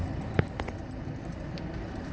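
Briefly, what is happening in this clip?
A car passing along the street.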